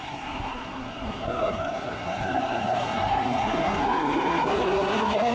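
JR Kyushu 813 series electric train accelerating past, its traction motors whining in several tones that rise steadily in pitch, over the rumble of the wheels on the rails. It grows louder from about halfway in as the train comes alongside.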